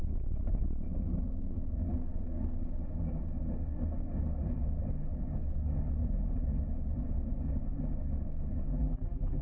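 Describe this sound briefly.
A buggy's engine running steadily and loudly while it is being driven, its pitch shifting a little.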